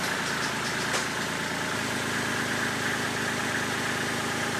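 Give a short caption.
Kubota compact tractor's diesel engine running steadily.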